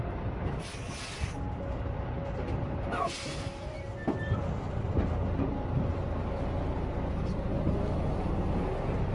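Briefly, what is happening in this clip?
Steady low rumble around a loaded cattle truck.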